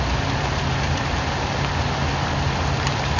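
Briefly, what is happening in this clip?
Steady rain falling, with scattered sharp drop ticks over a low steady hum.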